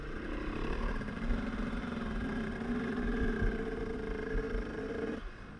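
Enduro dirt bike engine running at a steady, moderate speed, its pitch wavering slightly, then dropping off sharply near the end.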